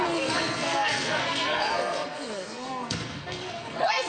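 Basketballs bouncing, several sharp knocks, under the overlapping chatter and shouts of many children.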